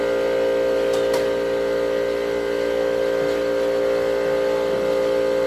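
Steady machine hum at one unchanging pitch, with many overtones and no change in level; two faint clicks a little under one and a half seconds in.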